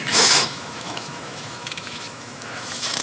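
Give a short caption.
Sheets of paper being handled and turned at a lectern.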